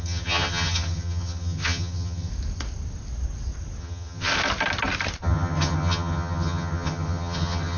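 Dry branches and sticks cracking and snapping as they are pulled and broken off in brush: a few single sharp cracks, then a louder cluster of snaps about four seconds in.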